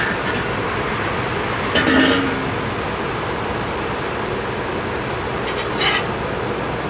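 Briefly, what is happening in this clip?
Metal cooking utensils clinking and tapping against cookware several times over a steady hiss.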